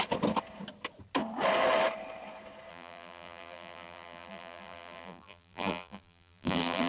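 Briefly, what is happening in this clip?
HP LaserJet M175nw color laser printer running its internal mechanism as it cycles the toner cartridge carousel after a cartridge change: several short bursts of motor whirring and clicking.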